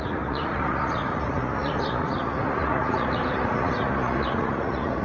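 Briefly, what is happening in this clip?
Gulfstream business jet passing overhead: a steady jet engine rush that grows gradually louder. Birds chirp repeatedly over it.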